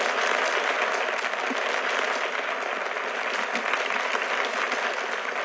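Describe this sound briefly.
A large audience applauding.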